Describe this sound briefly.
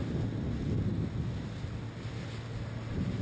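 Wind buffeting the microphone over choppy water on a motor tender, with the boat's engine humming steadily underneath.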